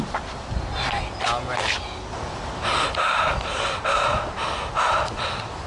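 A boy breathing hard and out of breath after running, about four loud, breathy gasps roughly a second apart in the second half. A few sharp taps come in the first two seconds.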